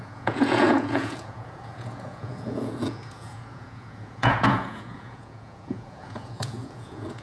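Filled glass jars being set down and shifted on a hard kitchen countertop: a clunk at the start, a quick pair of knocks about four seconds in and a lighter one shortly after, with soft rubbing of glass on the surface between.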